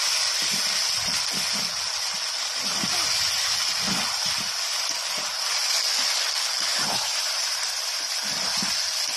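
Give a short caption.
Chicken pieces and potatoes sizzling in hot mustard oil in a large metal wok, with a steady hiss, while a spatula stirs and scrapes them in small clicks and scuffs.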